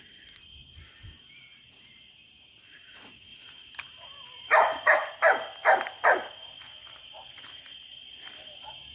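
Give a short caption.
Dog barking in bursts.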